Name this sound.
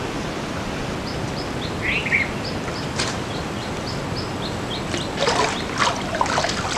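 wading water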